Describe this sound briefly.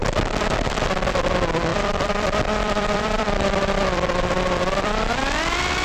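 Realacc X210 quadcopter's brushless motors and propellers whining, the pitch rising and falling with the throttle.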